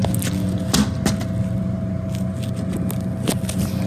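A sharp click about a second in, a smaller one just after it, and a lighter knock later, over a steady low room hum.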